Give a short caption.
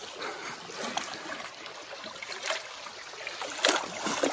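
Small waves lapping against shoreline rocks in a soft, irregular wash, with a few slightly louder splashes.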